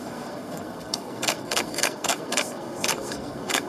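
A run of sharp, uneven clicks, about two or three a second, starting about a second in.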